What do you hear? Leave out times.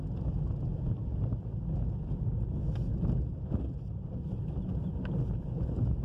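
A steady low rumble of a vehicle rolling slowly along a gravel road, with wind buffeting the microphone and a few faint clicks from the gravel.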